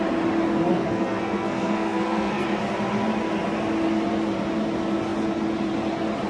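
Graco FinishPro air-assisted airless paint sprayer running steadily: a constant machine hum with a hiss underneath.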